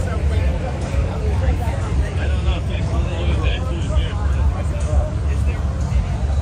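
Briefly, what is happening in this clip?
Indistinct voices of people talking, too unclear to make out, over a constant low rumble.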